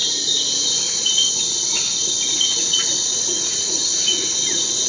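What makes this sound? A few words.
insects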